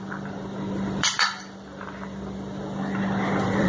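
A steel spoon clinks twice against a glass bowl about a second in, as chopped cucumber is scraped out. A low steady hum runs underneath.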